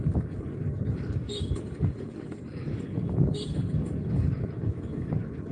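Steady low rumble of an electric unicycle ride on a gravel path beside a highway, mixed with road traffic. Two brief high-pitched chirps come about one and a half and three and a half seconds in.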